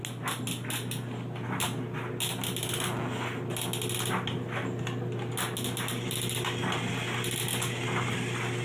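Plastic clicking and rattling from a toy railway turntable turned by hand by its knob while a toy engine is set on it. The clicks come in several quick runs.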